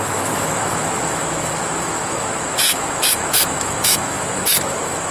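Rust-Oleum camo spray-paint can hissing in five short bursts, dusting paint through a sprig of foliage held on the rifle as a stencil. A steady high chirring of crickets runs underneath.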